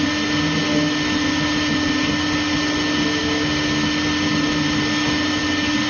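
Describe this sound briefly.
ShopBot CNC router spindle running steadily as its bit engraves lettering into a wooden board: a constant pitched whine over the cutting noise, with slight swells in level.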